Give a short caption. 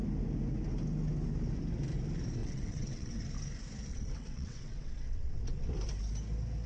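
A car driving.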